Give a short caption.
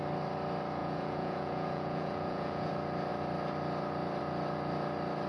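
Small air compressor running steadily for spray varnishing.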